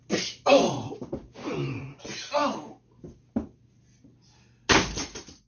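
A man and a boy play-fighting: short shouts and grunts without words, a single sharp knock about three and a half seconds in, then a louder clattering thud about five seconds in as they tumble on the floor.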